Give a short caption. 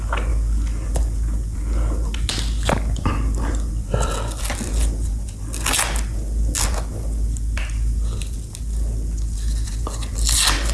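Close-miked eating of ice cream: crunchy bites and chewing.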